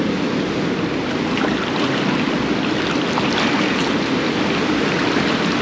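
Seawater washing and lapping around barnacle-covered pier pilings: a steady wash of water noise with a few faint scattered ticks.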